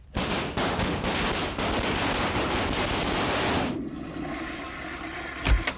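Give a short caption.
A toilet flushing.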